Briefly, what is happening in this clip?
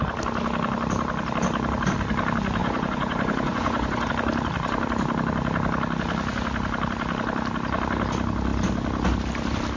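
Water lapping at the shoreline while a boat's engine runs on the harbour.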